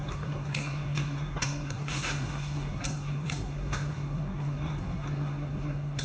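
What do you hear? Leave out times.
Close-up mouth sounds of someone biting and chewing braised octopus: frequent short smacks and clicks. A steady low hum runs underneath.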